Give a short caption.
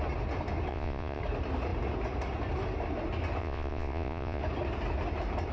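Freight train of covered grain hopper cars rolling steadily past: a continuous rumble of steel wheels on rail with light clicking.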